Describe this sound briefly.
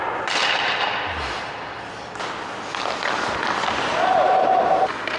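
Ice hockey shooting practice: skates scraping and carving the ice, with sharp cracks of a stick on the puck and the puck striking the goalie's pads.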